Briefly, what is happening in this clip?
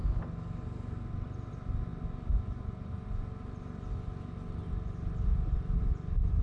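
Small boat engine running steadily, with irregular low rumbles of wind on the microphone.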